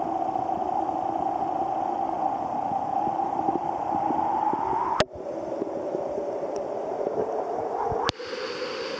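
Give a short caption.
Flowing river water heard from underwater through a submerged camera.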